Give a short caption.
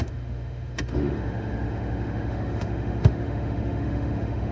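Jeep Wrangler engine pulling through a river crossing, heard from inside the cab.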